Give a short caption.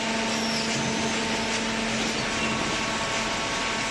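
Horizontal cardboard baler running: a steady motor hum with a constant low tone over even mechanical noise.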